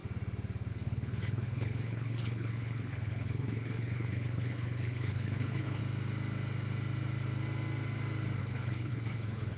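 A small vehicle's engine running steadily while being driven, easing off slightly near the end.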